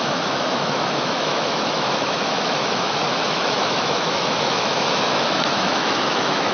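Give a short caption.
Fast-moving floodwater rushing steadily across a flooded road.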